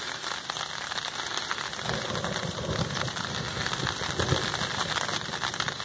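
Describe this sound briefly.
Light rain falling on an umbrella held over the camera: a fine, even patter of drops.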